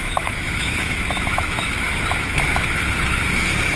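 Steady rumble of wind and tyres on the road from a moving bicycle, heard close on a handlebar-mounted camera, with a few faint short squeaks in the first half.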